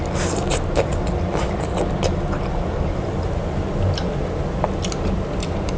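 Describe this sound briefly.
Close-up eating of instant noodles: wet chewing and slurping, in a string of short irregular sounds with a few longer slurps, and metal chopsticks clicking against the plate.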